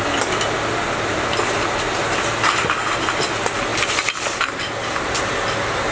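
Steady workshop machinery din with a low hum, and scattered sharp clicks and clinks.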